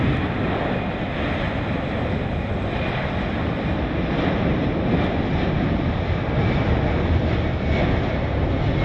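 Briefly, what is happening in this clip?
Boeing 767-300ER's twin turbofan engines spooling up to takeoff thrust.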